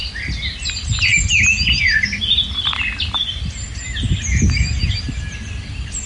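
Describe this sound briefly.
Rufous-tailed scrub robin singing.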